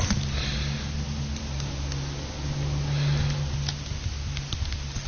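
Computer keyboard keystrokes, a few scattered clicks as a short search phrase is typed, over a steady low hum.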